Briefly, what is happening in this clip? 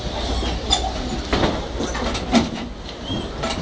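Ride noise inside a city bus: a steady low engine rumble with frequent rattles and knocks from the body and fittings.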